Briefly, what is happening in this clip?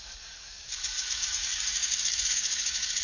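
Rattlesnake shaking its tail rattle: a continuous high, dry buzz, the warning rattle.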